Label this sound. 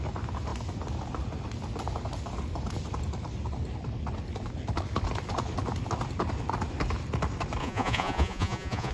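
horse hooves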